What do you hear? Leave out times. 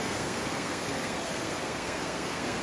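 The Aare river rushing through a narrow rock gorge: a steady, even roar of fast whitewater.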